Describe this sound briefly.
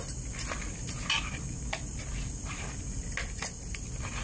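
A hand working thick batter in a clay pot, the stacked bangles on the wrist knocking against the pot and each other in irregular clicks and clinks. Behind it runs a steady high chirring hiss.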